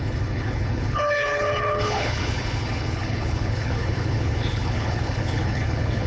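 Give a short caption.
Diesel locomotive engine idling with a steady low rumble.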